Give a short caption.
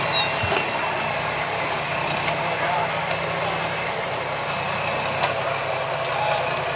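Modified Toyota FJ40 Land Cruiser's engine running steadily at low revs as the 4x4 crawls slowly forward over creek rocks.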